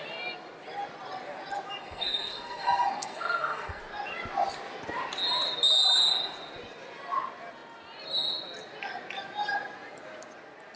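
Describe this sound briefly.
Indistinct voices in a large wrestling hall, cut by short high referee whistle blasts.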